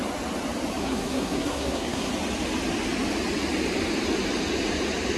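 A waterfall and its stream rushing steadily: water cascading over rocks into a pool, an even rush with no breaks.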